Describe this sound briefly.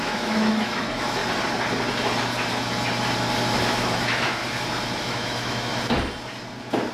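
A steady machine-like hum and hiss.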